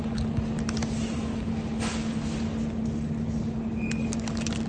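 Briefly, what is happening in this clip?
Plastic flower sleeves crinkling and rustling with scattered clicks and knocks as bunches of flowers are handled at a shopping cart.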